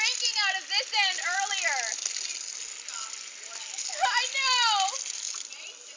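High-pitched squealing laughter in quick rising-and-falling bursts, then a long falling squeal about four seconds in, over the steady hiss of a garden hose spraying water.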